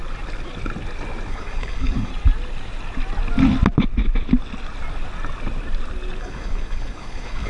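Shallow river rapid rushing and gurgling over rocks close by, with two sharp knocks, one about three and a half seconds in and one near the end.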